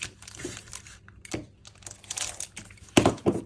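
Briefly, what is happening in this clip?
Wrapper of a 2022 Select Footy Stars Prestige trading card pack crinkling and tearing as it is worked open by hand.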